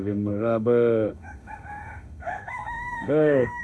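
A rooster crowing: one long call starting about halfway through that holds its pitch and breaks off near the end, with a man talking at the start.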